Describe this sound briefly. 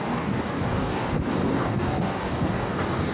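Steady running noise of a slow-moving vehicle, with wind buffeting the microphone.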